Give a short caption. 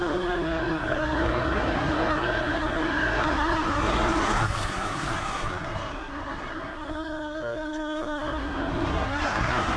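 RC flying wing's motor and propeller heard from the onboard camera, a steady droning whine over wind rush.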